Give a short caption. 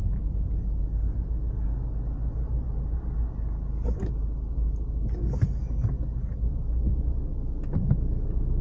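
Cabin noise of a Ford Focus on the move: a steady low engine and road rumble with tyre hiss from the wet road, and a few faint clicks.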